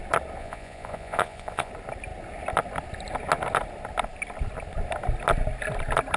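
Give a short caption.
Sea water heard through an action camera's waterproof housing as it goes under.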